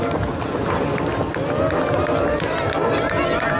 ish, South Africa - Pipe Dreams Burn
Inner perimeter perspective of the burning oif the art piece Pipe Dreams at 2019 Afrikaburn. Recorded in ambisonic B Format on a Twirling 720 Lite mic and Samsung S9 android smartphone
Namakwa District Municipality, Northern Cape, South Africa